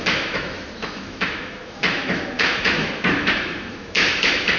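Writing on a board: a string of about a dozen short, irregular scratchy strokes and taps.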